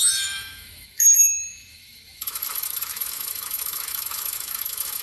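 Two bell dings about a second apart, the first bright with many ringing overtones, the second thinner and higher, each fading out. A steady hiss follows and runs on.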